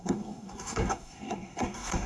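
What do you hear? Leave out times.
Irregular light clicks and knocks of a 10 mm wrench working on the clamp of a car battery's negative terminal to loosen it.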